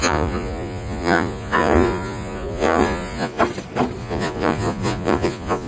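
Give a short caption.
Wooden spatula stirring chopped ridge gourd and tomato in a clay pot.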